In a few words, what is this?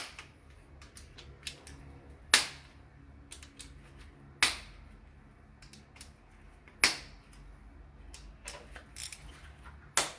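screws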